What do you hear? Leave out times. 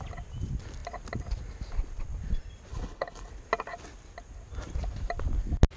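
Hikers' footsteps crunching and scuffing over dry ground, a fallen log and rocks.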